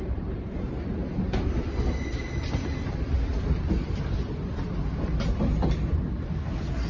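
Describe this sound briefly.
Interior of a Thameslink Class 700 electric multiple unit running into a station: a steady low rumble and clatter from the train slowing down.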